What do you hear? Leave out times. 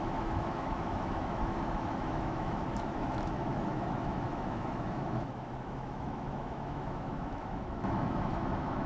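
Mercedes-AMG GLC 43 Coupé driving on a road: its 3.0-litre biturbo V6 runs under a steady wash of tyre and road noise.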